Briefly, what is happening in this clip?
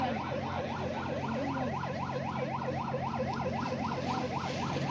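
Emergency-vehicle siren sounding a fast yelp.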